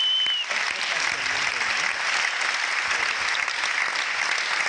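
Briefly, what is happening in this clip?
Audience applauding steadily in a concert hall, with one pair of hands clapping close to the microphone.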